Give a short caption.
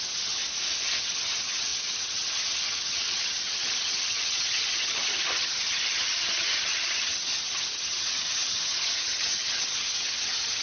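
Compressed air from a workshop airline blow gun blasting grit out of an e-mountain bike's rear cassette: a loud, steady hiss, so the chain can sit properly on the teeth.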